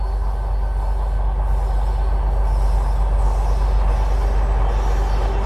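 M62 diesel locomotive's two-stroke V12 diesel engine under power as the locomotive passes close by, towing a diesel multiple unit. A steady low drone grows louder toward the middle, with a steady high whine above it.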